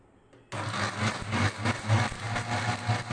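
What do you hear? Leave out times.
Electric countertop blender grinding frozen phalsa berries with water. A few light clicks and a brief loud burst come first.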